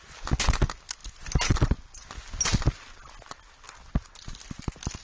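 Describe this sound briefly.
Fiskars brush axe chopping through shrub stems: a string of sharp chops.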